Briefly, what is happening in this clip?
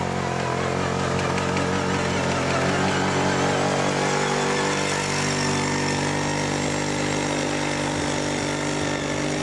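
ATV engine running at a steady pitch under load as the quad ploughs through deep snow.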